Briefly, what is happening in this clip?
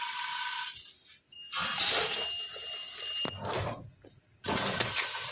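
Automatic screw and fastener pouch packing machine running: a steady motor hum with light mechanical clicking.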